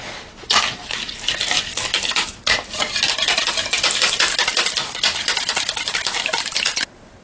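Wire whisk beating raw eggs in a bowl: rapid rattling strokes of the metal wires against the bowl, starting about half a second in and stopping suddenly near the end.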